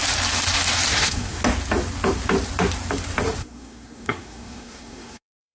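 Shredded cabbage, carrot and egg mixture sizzling in hot oil in a frying pan, with a run of about seven light taps starting about one and a half seconds in. The sizzle drops away about two-thirds of the way through, leaving a faint hiss and one more tap, then a brief silence.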